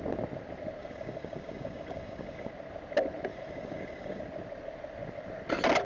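A steady hum with a sharp click about two and a half seconds in, as a car door opens beneath a camera on the car's roof. Near the end comes loud knocking and rubbing as a hand grabs the camera.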